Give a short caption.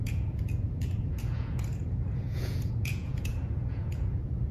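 Hazetac Devil balisong (butterfly knife) with titanium handles on bushings being flipped: quick, irregular metallic clicks and clacks as the handles swing around the blade and strike each other and the tang. A steady low hum runs underneath.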